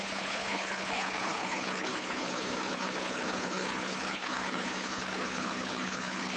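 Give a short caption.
The 1956 Allis-Chalmers HD 5 crawler loader's Detroit Diesel 2-71 two-stroke engine runs steadily.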